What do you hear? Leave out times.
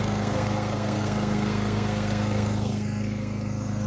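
Walk-behind gas lawn mower's engine running steadily while mowing grass: a constant low engine hum over a noisy blade and exhaust wash.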